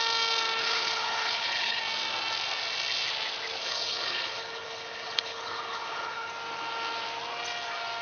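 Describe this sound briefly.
Wild Hawk RC airplane's propeller motor buzzing steadily in flight.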